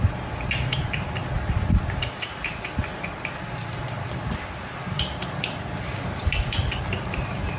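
Irregular small wet clicks and smacks of a baby monkey sucking on its fingers, over a low steady background hum.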